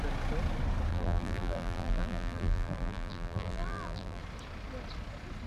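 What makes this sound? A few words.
van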